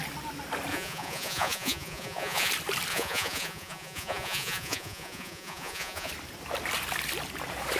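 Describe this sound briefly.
Footsteps splashing and sloshing through a shallow, rocky stream, in irregular steps over the steady trickle of water running between stones.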